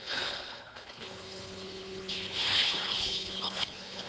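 Evidential breath-alcohol test machine running with a steady electrical hum that starts about a second in, and a hiss over it for about a second and a half in the middle.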